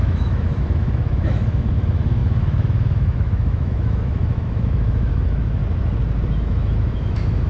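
City street traffic of motorbikes, cars and light trucks, heard while moving through it, with a heavy steady low rumble.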